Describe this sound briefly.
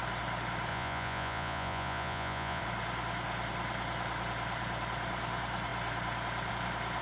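John Deere 3350 tractor engine running at a steady speed, driving a PTO-powered forage chopper, with an even, unbroken drone.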